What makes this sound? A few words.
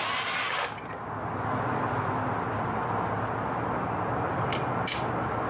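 cordless drill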